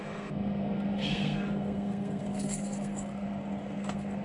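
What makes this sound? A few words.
handling objects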